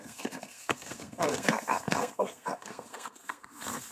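Hard plastic clicking and rattling as a hand fishes a die-cast Hot Wheels car out from inside a plastic playset, with several sharp knocks and some low voice sounds among them.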